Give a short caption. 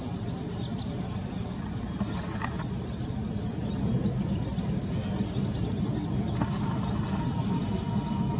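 Steady, high-pitched insect chorus that does not let up, with a low steady rumble underneath.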